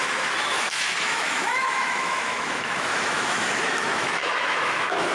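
Ice hockey play in a rink: a steady hiss of skate blades carving the ice, broken by sharp clacks of sticks on the puck and ice. A player's short shout about one and a half seconds in.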